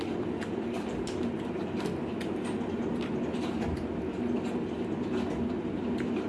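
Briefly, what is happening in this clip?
Close-up chewing: small irregular mouth clicks and smacks of someone eating, over a steady low mechanical hum.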